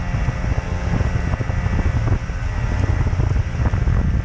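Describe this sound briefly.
Snowmobile engine running under way, heard from the rider's seat, its pitch rising and falling several times as the throttle changes.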